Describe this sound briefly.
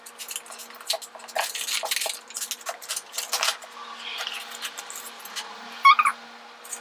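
A paper envelope being opened and its papers handled: irregular crinkling and rustling with small clicks, over a faint steady hum.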